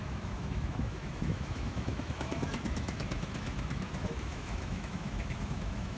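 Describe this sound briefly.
City street traffic running past, a steady low rumble of road noise.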